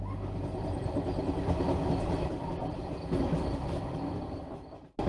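Passenger train running on the rails: a steady rumble with clatter that fades down and cuts off about four and a half seconds in.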